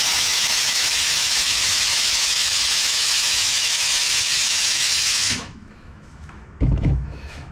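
A loud, steady hiss of gas under pressure lasting nearly six seconds, cutting off sharply, followed about a second later by a low thump.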